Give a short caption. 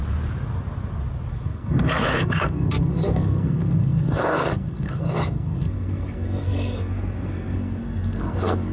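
Cooking sounds: a cleaver striking and scraping a barracuda on a wooden chopping board in sharp clicks and knocks.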